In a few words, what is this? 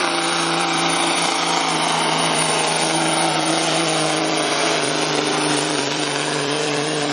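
truck engine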